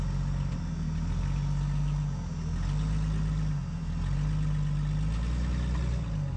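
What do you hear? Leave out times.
Side-by-side UTV engine running at low speed, its revs rising and easing off in short steps as it crawls.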